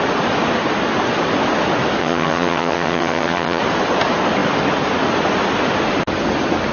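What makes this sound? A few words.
background noise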